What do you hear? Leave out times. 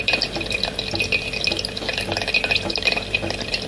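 Distillate from a distillation column dripping and trickling through a plastic fraction-collector funnel into a glass jar.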